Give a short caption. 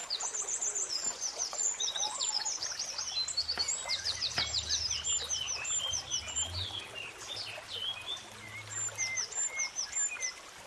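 Small birds chirping and twittering in quick high trills, in bunches that come and go. Under them are short wet clicks and squelches of a gloved hand mixing thick pakora batter, and snips of multi-blade herb scissors cutting green chillies.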